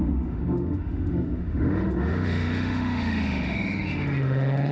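A car engine revving hard, climbing in pitch about one and a half seconds in, with tyres squealing over it from then on, as a car spins its wheels showing off.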